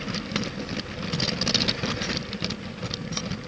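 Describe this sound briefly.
LEGO train running on plastic track: a dense, rapid clatter of the plastic wheels and couplings over the rails.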